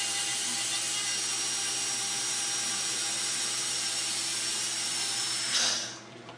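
High-speed dental handpiece with a diamond bur cutting into a stone model tooth: a steady high-pitched whine over a cutting hiss. It swells briefly and stops about five and a half seconds in as the handpiece is lifted off.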